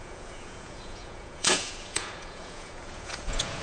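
A compound bow shot: one loud, sharp snap of the string on release. About half a second later comes a fainter knock, the arrow hitting the target.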